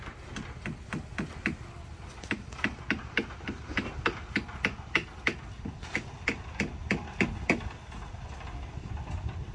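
Hammer blows on the building site: sharp knocks at a steady pace of about three a second, with a brief pause about one and a half seconds in, stopping about seven and a half seconds in.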